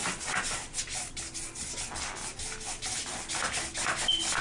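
A large paintbrush scrubbing paint across paper on a wall, in repeated brisk back-and-forth strokes with a dry, hissing rub.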